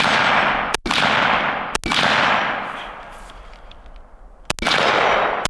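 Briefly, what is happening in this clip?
Six shots from a BCM 11.5-inch AR-15 carbine fitted with a muzzle brake.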